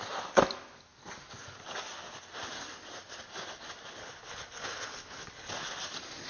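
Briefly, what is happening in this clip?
Shop paper towel rubbing and rustling as old grease is wiped off brake hardware.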